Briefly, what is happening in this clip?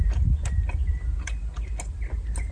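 Chewing of fried chicken with small wet mouth clicks, over a low wind rumble coming through the open car windows.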